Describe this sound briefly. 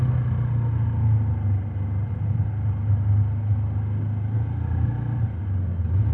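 Honda Today 50cc scooter's four-stroke single-cylinder engine under way, heard muffled from inside the under-seat helmet storage.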